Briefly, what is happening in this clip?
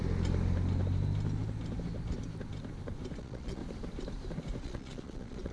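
Shetland pony's hooves clip-clopping on a tarmac road as it pulls a light cart, with the cart's wheels and harness clattering along.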